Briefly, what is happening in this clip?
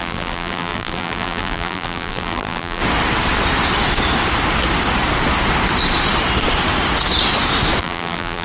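Footsteps walking at a steady pace along an old road surface, with small birds calling in short, high chirps throughout.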